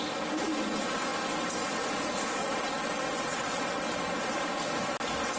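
Steady artificial rain in a walk-in art installation, water pattering on sheet-metal roofs and surfaces as a continuous hiss. A short thud near the end.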